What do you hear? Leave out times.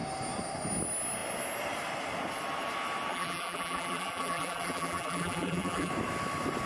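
Small model jet turbine of a Falcon 120 RC jet, a Kingtech K-80, running with a steady high whine as the jet takes off and flies away.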